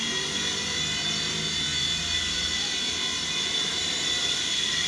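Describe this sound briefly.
WL Toys V911 4-channel micro RC helicopter in flight, its small electric motors and rotors giving a steady high-pitched whine.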